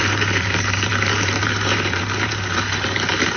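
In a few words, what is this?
rain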